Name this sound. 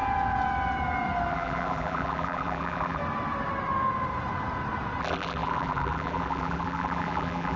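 siren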